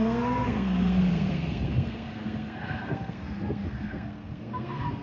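Competition car's engine revving high and then easing off as it is driven hard round a tight cone course, with short tyre squeals about three and five seconds in.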